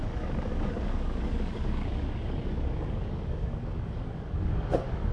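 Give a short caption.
Steady street traffic rumble.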